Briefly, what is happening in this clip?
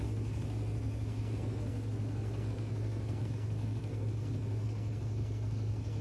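A motorboat's engine running at a steady speed, a constant low drone that does not change.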